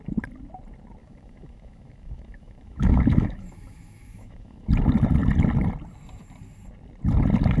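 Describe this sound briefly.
A diver breathing underwater through a demand regulator.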